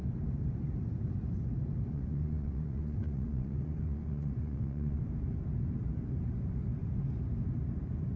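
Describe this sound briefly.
Steady low rumble of cabin noise inside an Airbus A330-300 jet airliner descending on approach to land, unchanging in level throughout.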